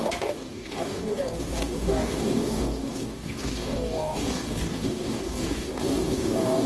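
Kitchen tap running onto a frying pan as it is rinsed, the water splashing off the pan into a steel sink.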